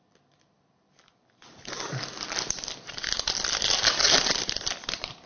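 The foil wrapper of a 2023-24 Panini Mosaic basketball card pack being torn open and crinkled by hand, starting about one and a half seconds in and lasting about four seconds.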